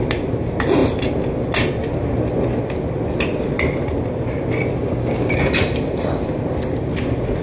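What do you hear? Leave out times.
Small plastic Transformers Optimus Prime toy being twisted and folded by hand into its truck form: a scattered series of faint plastic clicks and snaps as its parts move.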